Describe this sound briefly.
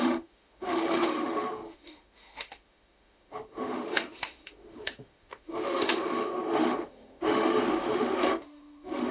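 A clear plastic cake-collar film is peeled and unwound from a cheesecake. First come scattered light crackles of the film.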